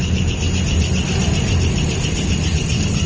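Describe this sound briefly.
Crickets chirping steadily in a fast pulsing trill at two pitches, over a steady low rumble.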